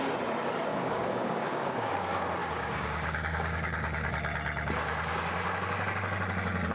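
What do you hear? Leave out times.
Car engine being revved hard, its pitch climbing and dropping again and again, over steady tyre noise on the dirt road.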